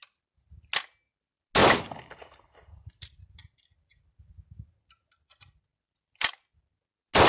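Two shots from a home-made 3D-printed gun being test-fired, about five and a half seconds apart, each fading out with an echo. Sharp clicks of the gun being handled come before and between them.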